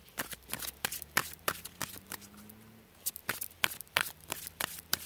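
Oracle cards being shuffled and handled by hand: irregular light clicks and flicks, a few each second.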